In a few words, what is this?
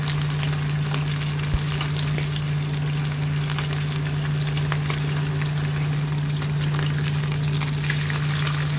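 frying pan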